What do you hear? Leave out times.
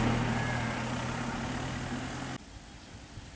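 A vehicle drives past on a paved road.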